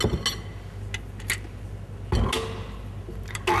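Clicks and knocks from a KitchenAid Artisan stand mixer and its steel bowl as it is handled, with a louder thump a little past halfway. Near the end the mixer's motor starts up on low speed with a steady hum, working flour into the dough.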